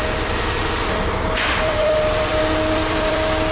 arbeitsgeräusche einer betonmischpumpanlage
soundmap nrw
project: social ambiences/ listen to the people - in & outdoor nearfield recordings
15 June, 12:11